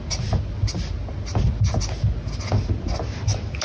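Marker pen on a whiteboard: faint short strokes as tick marks and numbers are drawn on a graph axis, with a sharper click near the end.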